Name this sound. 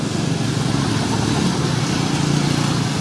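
ambient rumble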